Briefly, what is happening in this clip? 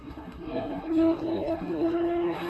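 Outdoor foot-volleyball game: players shout short calls, and the ball is kicked sharply a few times.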